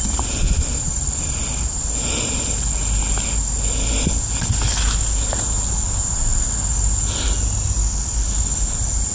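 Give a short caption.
Steady high-pitched insect chirring, with scattered light clicks and taps over it.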